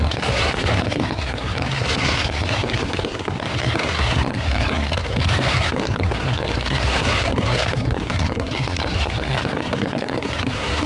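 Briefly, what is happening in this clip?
Fireworks crackling: a dense, continuous spray of rapid small pops from crackling firework stars, thick enough to sound rain-like.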